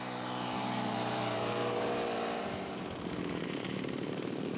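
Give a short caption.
Engines of O.S.-powered radio-control model airplanes in flight.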